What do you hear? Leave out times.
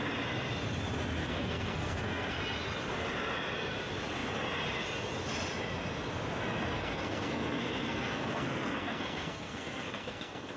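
Double-stack intermodal freight cars rolling past in a steady rumble of steel wheels on rail, with high-pitched wheel squeal coming and going as the cars round the curve.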